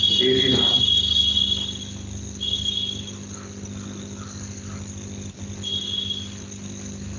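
A cricket trilling in three bouts of a high, steady trill: a long one of nearly two seconds starting just under half a second in, then two short ones around two and a half and five and a half seconds in.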